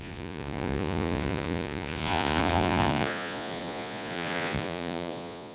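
Ocean surf breaking and washing in, swelling to its loudest about two seconds in and then easing off, with wind buffeting the microphone.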